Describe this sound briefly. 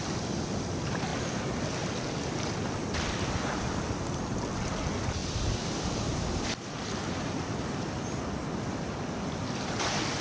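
Wind and small waves lapping in shallow lagoon water at the shore, a steady rushing that swells and eases.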